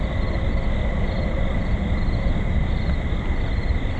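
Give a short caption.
Crickets chirping in steady, pulsing trills at night, over the constant low hiss and rumble of a trail camera's microphone.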